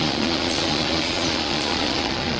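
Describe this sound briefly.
Steady machinery din of a bottling line's conveyors and shrink-wrap packing machine running, a continuous hum with a few faint steady tones and faint light clicks now and then.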